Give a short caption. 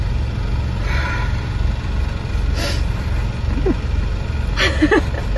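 Steady low rumble of a car's engine and road noise heard from inside the cabin while driving, with a few faint, brief murmurs of voice.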